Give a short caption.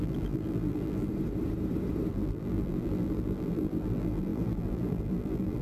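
Steady cabin noise of a Boeing 737-400 in flight, heard inside the cabin from a seat over the wing: the low drone of its CFM56-3 turbofan engines and rushing airflow, with a steady low hum running through it.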